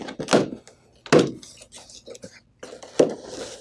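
Packing tape on a cardboard box being broken and the box top pried open: three sharp cracks of tape and cardboard, about half a second, a second and a quarter, and three seconds in, with a soft cardboard rustle after the last.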